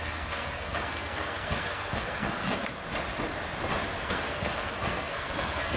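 TFC diesel-hydraulic railcar approaching along the platform. Its engine and running gear give a steady low hum, with one sharp click about three seconds in.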